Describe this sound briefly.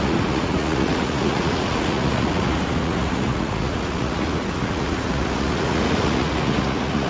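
Sea surf washing against a rocky shore, with wind blowing across the microphone: a steady, unbroken rush of noise.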